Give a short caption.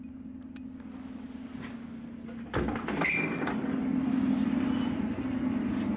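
Inside an ER2K electric multiple-unit car: a steady low hum from the train's equipment with scattered clicks and knocks.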